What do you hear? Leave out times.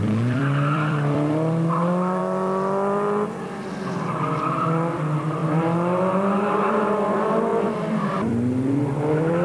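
A Formula Ford single-seater's engine revving hard. The revs climb and drop again and again as the car accelerates and brakes between the slalom gates.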